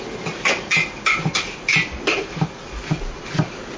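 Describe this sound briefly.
Sharp, ringing metal clanks of a metal utensil striking a cooking pan.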